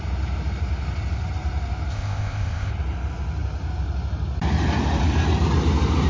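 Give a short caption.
Combine harvester running steadily while cutting wheat, a deep engine drone.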